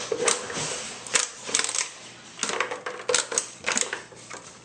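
Plastic water bottle crackling and crinkling in irregular bursts as a Labrador puppy bites and paws at it and shoves it along a hardwood floor.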